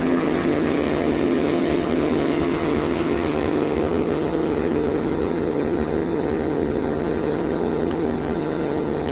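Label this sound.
vehicle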